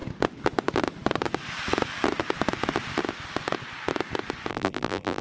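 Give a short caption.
Grand-finale fireworks barrage: many shells bursting in quick succession amid dense crackling.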